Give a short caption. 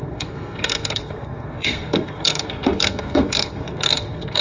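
Hand ratchet clicking in short runs while the rear brake caliper bolt is loosened.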